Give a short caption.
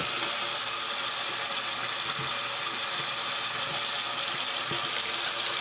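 Bathroom sink tap running steadily into the basin. A few faint knocks come from the plastic motor housing of a hang-on-back aquarium filter being scrubbed with a bottle brush under the stream.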